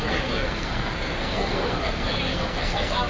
Vegetables and fruit shop, Traffic sound
Shetou Township, Changhua County, Taiwan, 6 April 2017